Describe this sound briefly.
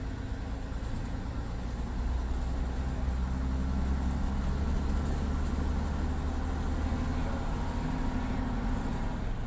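Leyland Titan PD3 double-decker bus's diesel engine heard from inside the saloon as the bus drives.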